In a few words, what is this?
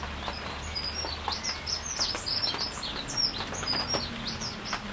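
bird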